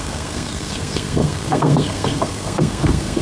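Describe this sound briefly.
Small birds chirping.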